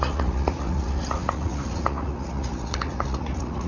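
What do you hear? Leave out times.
Border collie gnawing a knotted cotton rope toy: faint, irregular clicks and crunches of teeth working the rope, over a low steady room hum.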